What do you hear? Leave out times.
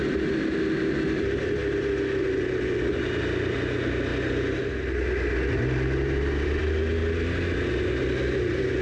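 Triumph Daytona 955i's inline three-cylinder engine running at road speed, its pitch slowly rising and falling with the throttle, under steady wind rush on a camera mounted behind the windscreen.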